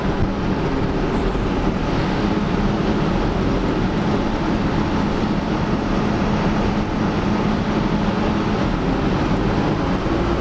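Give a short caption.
Interior ride noise of a 2011 Gillig Advantage transit bus under way: steady engine and road noise, with a drivetrain tone that rises and falls in pitch as the bus changes speed.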